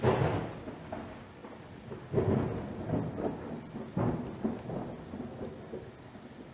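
Thunder over steady rain: three loud claps about two seconds apart, each rolling off slowly, with the rain hissing throughout.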